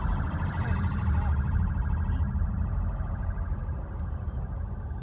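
Police car siren wailing with a fast pulsing warble, heard from inside a moving car over steady road rumble; the siren fades out about one and a half to two and a half seconds in.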